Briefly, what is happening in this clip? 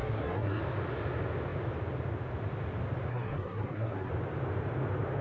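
Boeing 747-400 freighter's four jet engines climbing away after takeoff.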